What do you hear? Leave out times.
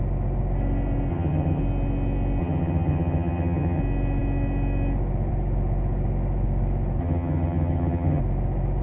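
Semi-truck diesel engine idling, a steady low rumble.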